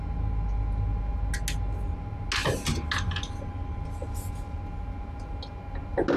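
Small clicks and knocks of a phone's aux cable and plug being handled and pushed into the audio jack on a kids' ride-on car's dashboard, with one louder knock near the end. Under them is a faint steady electrical hum.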